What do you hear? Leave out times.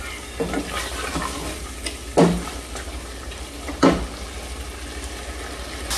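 Wooden spoon stirring chicken and chickpea curry in a stainless steel pot as it is fried down: scattered knocks and scrapes against the pot over a faint sizzle.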